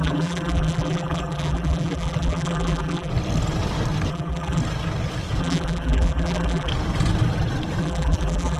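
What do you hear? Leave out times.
Twin outboard motors running steadily at low speed with a low rumble.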